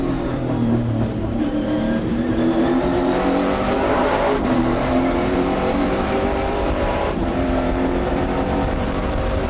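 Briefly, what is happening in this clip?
Touring race car's engine heard onboard at high revs, its pitch climbing under full throttle and dropping back at each gear change.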